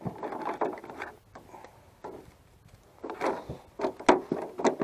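Fishing tools rattling and knocking as a hand rummages through a tool holder on the floor of a jon boat, ending in a few sharp knocks about four to five seconds in.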